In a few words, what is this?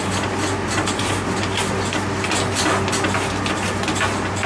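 dustpan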